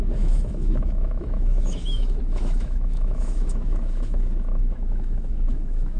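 Low, steady engine and road rumble inside a slowly moving car, with a few short sounds over it, one about two seconds in and one near the end.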